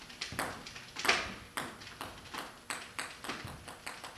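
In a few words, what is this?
liquid nitrogen bottle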